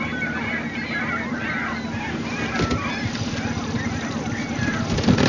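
A flock of birds calling continuously, many short honking calls overlapping one another, over a steady low hum.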